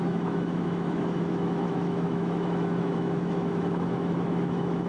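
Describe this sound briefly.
Cabin noise inside a Boeing 737-800 descending through cloud: a steady rush of airflow with the even drone of its CFM56-7B turbofan engines, including two steady low hum tones.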